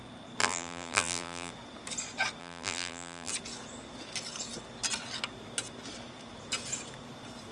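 Slotted spatula scraping and clinking against a metal frying pan as an egg and milk mixture is stirred, in irregular taps and short scrapes.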